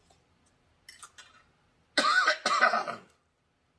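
A man coughs twice, loud and rough, about two seconds in, while eating; before that, faint clicks of the fork and mouth as he takes a bite.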